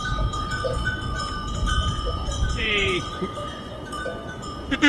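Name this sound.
sheep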